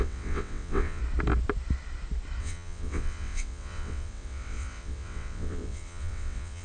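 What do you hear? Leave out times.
Steady wind rumble on a body-worn camera's microphone.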